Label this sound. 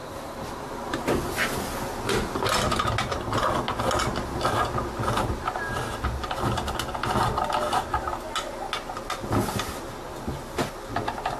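kitchen clatter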